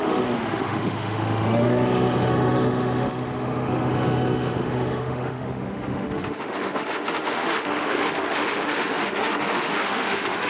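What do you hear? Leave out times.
Motorboat engine running under way.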